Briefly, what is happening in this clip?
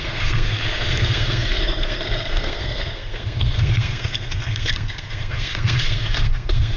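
Snowboard sliding down a snow slope.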